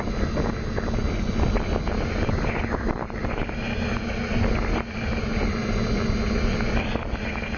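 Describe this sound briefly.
TBS Discovery quadcopter's electric motors and propellers running in flight, heard up close from the onboard camera as a steady, slightly wavering drone.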